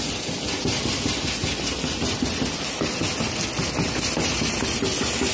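Browning ground beef being chopped and stirred in a skillet with a plastic meat chopper: quick irregular taps and scrapes against the pan, several a second, over the sizzle of frying meat.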